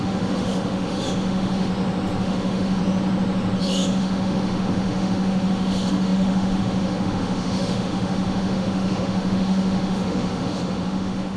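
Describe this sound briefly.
Stationary Comeng electric multiple unit idling at a platform, its onboard equipment giving a steady low hum.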